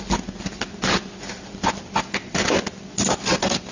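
A deck of tarot cards being shuffled by hand: a run of faint, irregular soft clicks and flicks from the cards, thickening near the end.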